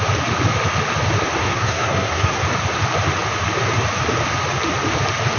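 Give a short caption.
Steady rush of flowing floodwater, with rain falling on the water's surface: a constant, even hiss with no separate splashes.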